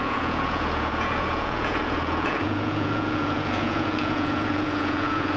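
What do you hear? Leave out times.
Diesel farm tractor engine running steadily while towing a circus wagon, its low drone shifting a little in pitch from time to time, with a thin whine over it that drifts slowly up and down.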